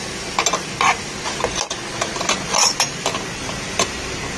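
Irregular light metal clicks and taps, about eight of them, from handling a bus's air filter element in its housing and fitting the fastener on the housing's centre stud.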